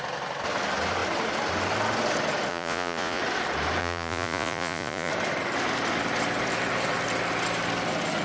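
Tractor diesel engine idling steadily, with a low hum that swells now and then.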